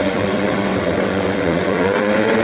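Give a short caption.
Four speedway bikes' 500 cc single-cylinder methanol engines revving together at the starting gate. They grow louder.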